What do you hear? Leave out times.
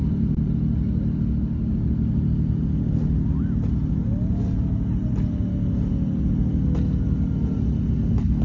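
Engines of several sports cars running as they crawl past in a line: a steady low rumble that holds even throughout.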